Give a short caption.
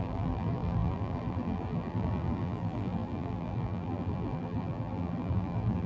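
Steady background rumble with a faint, thin high-pitched tone held throughout.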